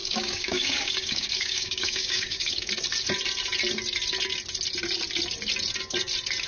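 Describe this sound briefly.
Marinated chicken pakoda pieces deep-frying in hot oil in an aluminium kadai: a crackling sizzle that builds and grows louder as the pieces go in.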